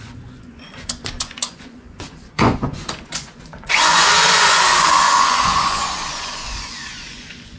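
Power drill with a hole saw boring through plywood subfloor. A few clicks and a sharp knock come first; about four seconds in the drill runs hard and loud, then its pitch falls and it fades as it slows over the next few seconds.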